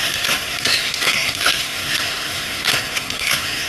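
Irregular sharp metal clicks and clinks of a combination wrench on the cover bolts of a Yamaha Badger (YFM80) quad engine as the bolts are tightened down. The loudest click comes about three seconds in.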